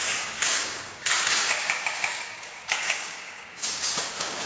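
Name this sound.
handling noise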